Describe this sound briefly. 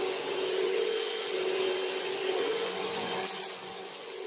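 Hoover Elite Rewind upright vacuum cleaner running steadily, its motor giving a constant whine over the rush of suction as it is pushed across hard floors.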